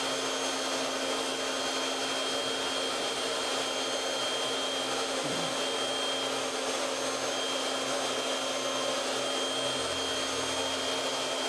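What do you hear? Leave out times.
CNC router spindle running steadily.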